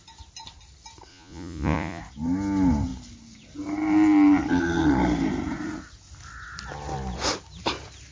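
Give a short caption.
A herd of zebu-type cattle, cows and calves, mooing.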